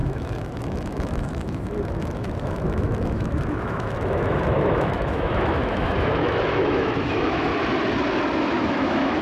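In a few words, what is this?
jet aircraft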